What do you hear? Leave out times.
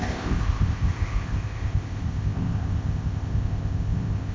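Steady low rumble of a car's engine and tyres heard from inside the cabin while driving along a road.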